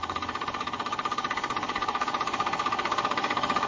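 Scratch-built overtype model steam engine running under steam, with a fast, even beat of exhaust chuffs that grows slightly louder.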